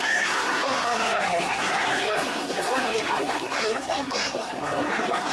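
Several voices talking over one another: background chatter from a number of people.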